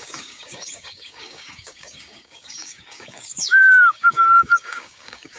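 Loud whistle about four seconds in: a short note that bends down, then a held note broken into a few short pieces. Faint high bird chirps come before it.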